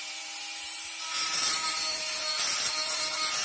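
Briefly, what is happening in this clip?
Handheld rotary tool with a grinding stone running.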